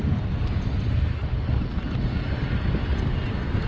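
Wind buffeting the microphone of an action camera on a moving bicycle: a steady low rumble.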